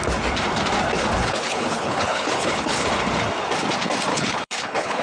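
Wheels of a narrow-gauge passenger car running along the track: a steady rumble with irregular clicks and knocks. The sound cuts out for an instant near the end.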